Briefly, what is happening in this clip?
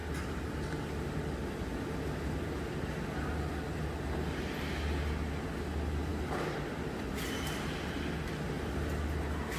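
Multivac T600 tray sealer running with a steady, pulsing low hum, with a few brief hisses scattered through.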